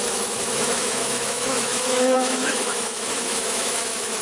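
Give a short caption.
A colony of honeybees buzzing steadily at the entrance hole of a wine-barrel hive, the massed hum of many bees flying in and out.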